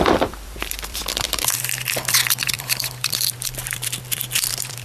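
Foil blind-pack wrapper crinkling and tearing as it is worked off a small plastic toy capsule, in many quick, irregular crackles.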